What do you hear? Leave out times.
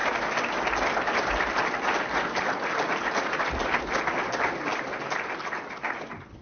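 An audience applauding steadily.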